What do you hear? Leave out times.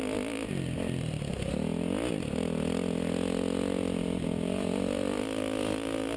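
Dirt bike engine heard from the rider's helmet camera while it is ridden hard around a motocross track. The pitch climbs as the throttle opens and drops back as it closes, over and over, with a few short knocks from the bike over rough ground.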